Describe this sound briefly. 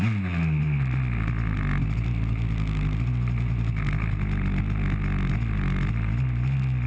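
Dirt bike engine ticking over, revved up sharply and dropping back again several times.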